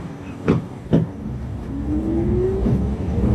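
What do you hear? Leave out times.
Subway car heard from inside: a low steady hum while standing.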